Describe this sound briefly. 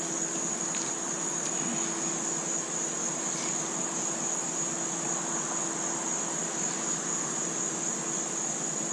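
Insects droning steadily at a high pitch, with a constant low hum beneath and an even background hiss.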